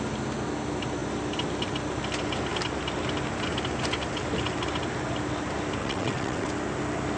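Steady ride noise inside a moving vehicle, a low hum and rumble, with a run of light, rapid clicking or rattling from about a second in to about four and a half seconds in.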